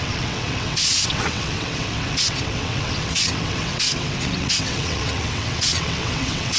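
Aerosol can of Rust-Oleum metallic spray paint hissing in seven short bursts. The first burst, about half a second in, is the longest, and the rest are quick puffs about a second apart, laying down a thin coat.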